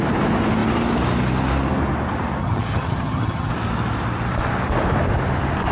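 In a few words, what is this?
fireworks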